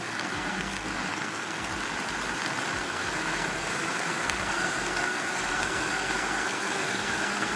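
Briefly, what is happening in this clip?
Vitamix 5200 blender running at speed, blending frozen watermelon, banana and milk.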